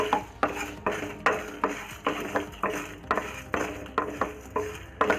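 Wooden spatula scraping and knocking against a nonstick kadai, stirring dry-roasting whole spices and curry leaves, in quick strokes about two or three a second.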